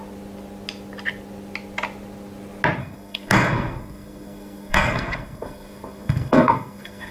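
A hammer striking the end of a screwdriver held against an upgraded alloy-metal WLToys 144001 differential part: four sharp blows from about two and a half seconds in, the middle two loudest, each ringing briefly. The blows are a strength test of the alloy part, which only scratch it.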